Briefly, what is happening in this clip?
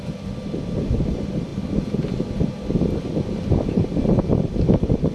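Wind buffeting the microphone on an open ship's deck: an uneven, gusting low rumble.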